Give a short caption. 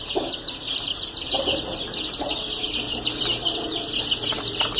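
A free-range hen clucking softly and intermittently while her chicks peep constantly around her.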